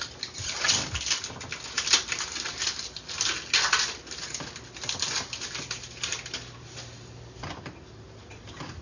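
Hockey trading cards and their foil pack wrapper being handled and sorted by hand: irregular soft crinkling and card-on-card rustles and clicks. These are busiest in the first few seconds and thin out toward the end.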